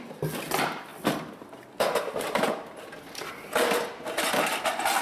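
Metal hand tools clinking and rattling in a steel toolbox drawer as they are rummaged through, in irregular bursts of clatter.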